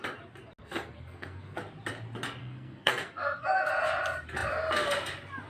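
A rooster crows once, a long call about three and a half seconds in. Around it come sharp clinks and taps of sheet-metal studs being handled and knocked, the loudest knock just before the crow.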